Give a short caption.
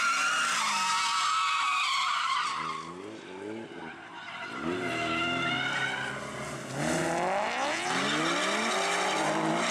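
BMW drift cars revving hard, their engine notes rising and falling as they slide, over a steady tyre squeal.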